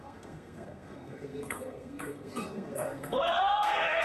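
Celluloid-type table tennis ball clicking off bats and table in a short rally, several quick sharp hits, then a loud man's shout near the end.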